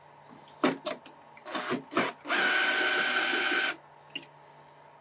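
Cordless drill/driver with a cut-off Allen key bit driving a screw: a few short clicks and knocks, then the motor runs steadily with a held whine for about a second and a half and stops.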